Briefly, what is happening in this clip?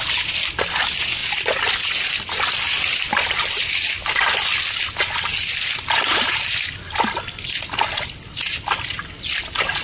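Muddy water being scooped out of a shallow pit with a hand-held bowl and thrown aside, over and over, an irregular run of sloshing and splashing.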